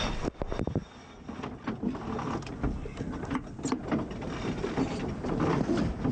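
Sailboat under way: rushing wind and water noise with scattered knocks and clicks, likely from the deck gear. The noise drops sharply about a second in, then builds up again.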